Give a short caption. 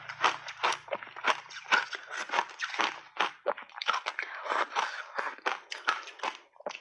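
Close-miked crunching of soft, powdery white block ice dipped in passionfruit pulp as it is bitten and chewed.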